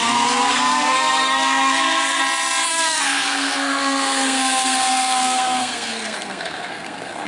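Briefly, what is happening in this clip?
Several large-scale gas-powered RC cars racing at full throttle, their small two-stroke engines whining together.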